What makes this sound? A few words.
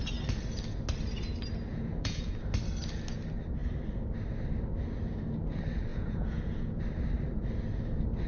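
glass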